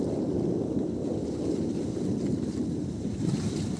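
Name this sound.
wind noise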